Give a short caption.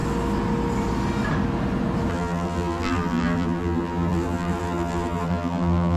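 ASV RT-40 compact track loader's diesel engine and hydraulics running steadily under load, heard from inside the cab, with a steady hum and a few knocks and scrapes from broken concrete slabs being worked with the bucket.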